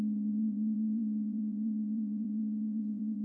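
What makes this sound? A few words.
singing bowl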